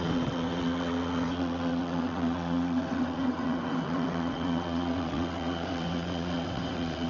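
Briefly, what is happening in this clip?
Bosch AdvancedRotak 750 electric lawn mower's 1700 W motor and blade running steadily while cutting grass: a constant hum with a faint high whine.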